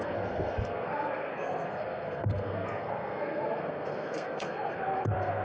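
Two steel-tip darts striking a bristle dartboard, two sharp thuds nearly three seconds apart, over the low murmur of an arena crowd.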